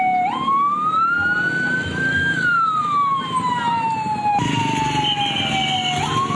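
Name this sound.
police siren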